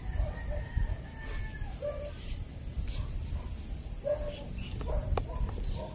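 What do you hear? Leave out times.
A few faint animal calls, short and tonal, over a constant low rumble and a thin steady high whine.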